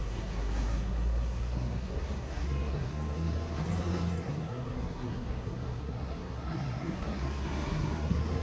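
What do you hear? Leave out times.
Engine and road noise of a vehicle driving along a street, heard from inside, a steady low rumble with passing traffic.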